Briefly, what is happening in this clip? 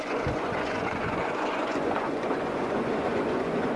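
A train in motion, heard from on board: the steady rumble of a passenger train hauled by a General Electric U12 diesel locomotive, with the clickety-clack of wheels on the rail joints.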